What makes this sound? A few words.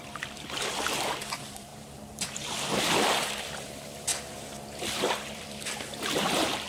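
waves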